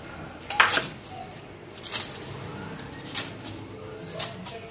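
Kitchen knife chopping green onions on a thick round wooden chopping block: four separate sharp chops about a second apart, the first the loudest.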